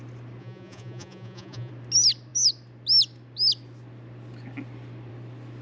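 A baby chicken chick peeping four times in quick succession, each peep a high note that rises and falls, about half a second apart, over a steady low hum.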